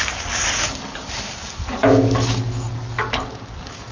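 A sharp metallic clank about two seconds in, heavy steel parts striking each other, with a ringing tone that fades over the next two seconds.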